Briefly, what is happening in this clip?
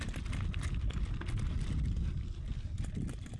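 Mountain bike ridden along a gravel dirt road.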